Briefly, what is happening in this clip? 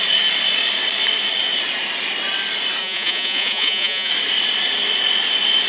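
Small toy remote-control helicopter in flight: its electric motor and rotor give a steady high-pitched whine that wavers slightly in pitch as it moves.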